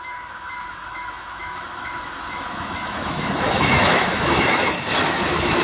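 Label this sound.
level crossing bell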